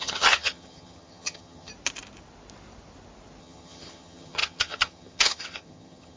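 Sharp metallic clicks and clinks of a pistol and its magazine being handled in the hands. The clicks come in a cluster about half a second in, a couple of single clicks follow, and there is another cluster around four and a half to five and a half seconds in.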